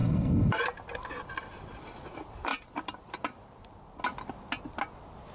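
Wood campfire crackling: a scatter of sharp, separate pops and snaps, the loudest a little before the middle. It follows about a second of low noise that cuts off abruptly.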